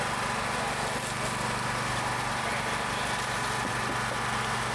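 An engine running steadily at constant speed, a low, unchanging hum.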